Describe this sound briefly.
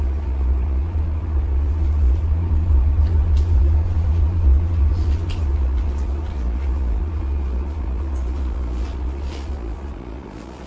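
Inside a Sotetsu 9000 series commuter train car standing at a station: a steady low hum.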